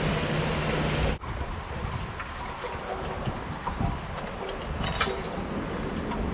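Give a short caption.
Canal lock paddle gear being wound with a windlass: the metal ratchet and pawl clicking rapidly.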